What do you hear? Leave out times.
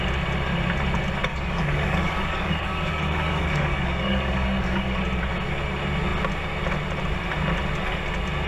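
Polaris RZR 4 side-by-side running steadily along a dirt trail, engine and drivetrain heard from inside the open cab.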